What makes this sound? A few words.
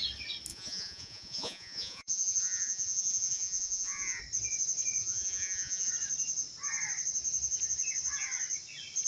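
birds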